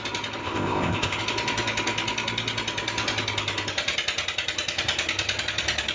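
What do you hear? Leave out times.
JCB 3DX backhoe loader's diesel engine running under load with a rattling clatter and a steady whine, as the front loader bucket pushes into a sand pile.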